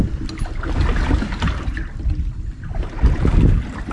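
Wind buffeting the microphone in uneven gusts over water sloshing and trickling around a small fishing boat.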